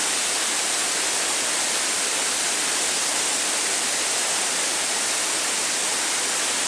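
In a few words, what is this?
waterfall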